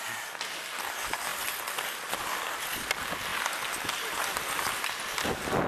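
Ice hockey skates carving and scraping on the ice, with many sharp clicks and taps of sticks and puck. Wind buffets the skating wearer's body-mounted camera microphone in a low rumble that swells near the end.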